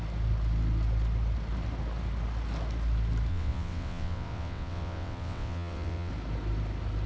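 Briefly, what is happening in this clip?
Outboard motor running steadily at low speed, a constant low hum with water and wind hiss over it.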